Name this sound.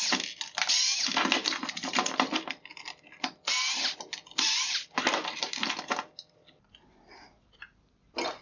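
headlight disassembly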